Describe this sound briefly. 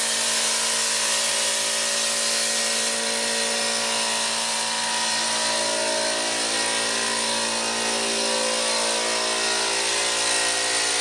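Drywall texture hopper gun spraying thin texture onto a ceiling.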